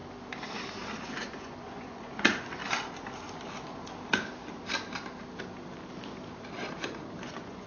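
Flat-nose pliers clicking lightly against the tinplate body of a Hornby 0 gauge clockwork locomotive as a bent post is straightened: a scattering of small metallic clicks, the sharpest about two and a half seconds in and again just past four seconds.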